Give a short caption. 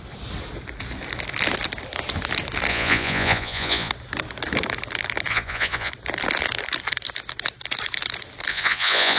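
Clear plastic wrap crinkling and crackling as hands unwrap a stone from it.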